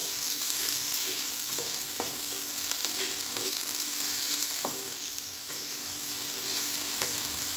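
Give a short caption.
Chopped onions sizzling in hot oil in an aluminium kadai, stirred with a wooden spatula that knocks and scrapes against the pan now and then.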